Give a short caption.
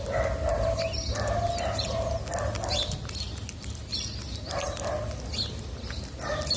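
Tabby cat eating wet cat food at close range: a steady, irregular run of wet chewing clicks and lip smacks. A low rumble sits underneath.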